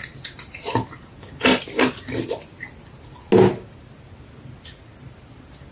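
Pink slime squelching as it is worked out of a small plastic jar by hand: a few soft squishes, then one loud squelch about three and a half seconds in.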